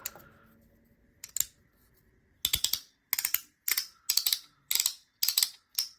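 3D-printed SnapBack haptic slider fidgets being clicked. A few scattered snaps come first. From about halfway in, a regular snapping of about two quick double clicks a second begins.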